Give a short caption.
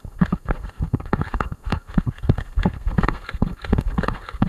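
Airsoft guns firing at close range: a few scattered thumps.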